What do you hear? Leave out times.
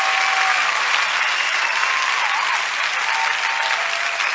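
Steady applause from a crowd, with a few faint pitched cheers or whistles over it.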